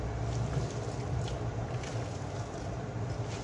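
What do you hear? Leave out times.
Hands squishing and mixing mashed potato with chopped vegetables in a steel plate: soft squelching with scattered light ticks against the metal, over a steady low hum.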